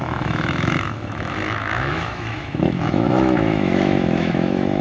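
Dirt bike engines revving on a motocross track, their pitch rising and falling. About two and a half seconds in, one bike becomes louder, with a wavering pitch as it revs up and down.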